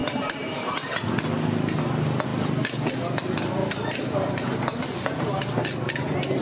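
Metal spatula scraping and clacking rapidly against a wok as rice is stir-fried, with oil sizzling underneath. A steady low hum joins in about a second in.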